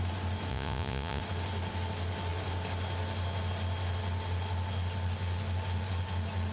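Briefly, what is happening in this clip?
EMD SD40-2 diesel-electric locomotive, its 16-cylinder EMD 645 diesel running steadily under power as the freight cruises, giving a loud constant low drone with no change in pitch.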